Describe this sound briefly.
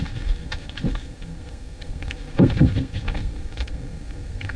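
Handline being hauled in by hand over the side of a wooden boat: scratchy rubbing and light ticks as the line runs over the gunwale and piles on the deck.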